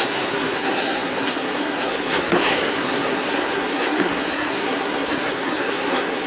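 Scissors cutting through paper over a steady background hiss, with one sharper click about two and a half seconds in.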